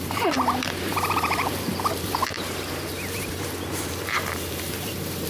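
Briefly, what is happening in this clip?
Baby raccoons trilling as they scamper after a person: several short bursts of rapid chittering.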